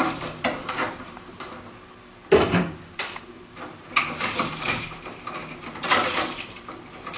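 Pliers twisting the equipment-ground wires together into a splice: irregular metallic clicks and scraping, with a sharp knock about two and a half seconds in.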